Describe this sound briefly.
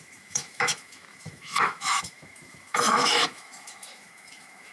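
A chef's knife chopping a tomato on a wooden cutting board.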